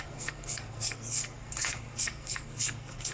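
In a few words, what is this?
paintbrush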